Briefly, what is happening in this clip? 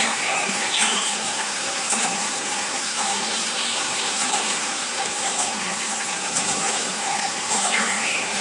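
A thin stream of water trickling from a small plastic tube onto muddy toy vehicles and wet sand, with a steady hum underneath and a few short rising chirps.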